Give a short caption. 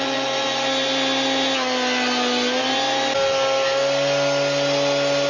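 JET jointer-planer running with no wood being fed.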